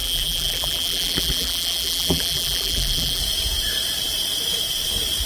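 Steady, high-pitched drone of insects in the forest, unbroken throughout, over a faint low rumble.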